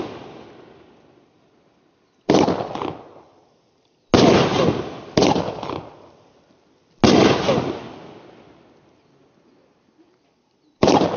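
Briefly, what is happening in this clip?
Consumer fireworks cake firing aerial shells.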